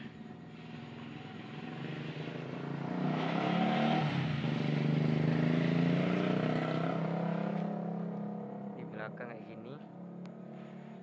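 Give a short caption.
A motor vehicle's engine passing by.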